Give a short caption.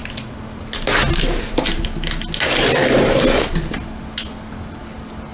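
Cardboard rubbing and scraping as sealed card boxes are slid against each other and the cardboard shipping case.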